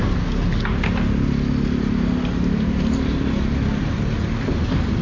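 Steady low rumble of a motor vehicle engine, with a few sharp wooden knocks about half a second in as empty wooden crates are handled and stacked.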